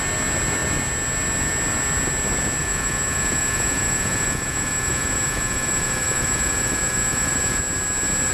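RC aircraft's motor and propeller running at steady speed, heard from the onboard camera, with a thin high whine over heavy wind rush on the microphone. Near the end the pitch falls as the throttle is cut for landing.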